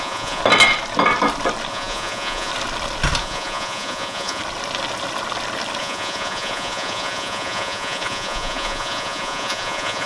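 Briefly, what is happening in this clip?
Fish and okra soup sizzling in a hot stainless-steel pot just after the chopped okra goes in. Scattered knocks and scrapes against the pot break the steady sizzle.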